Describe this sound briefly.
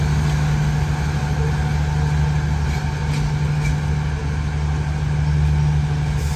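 D19E diesel-electric locomotive's engine running with a steady low hum that slowly weakens.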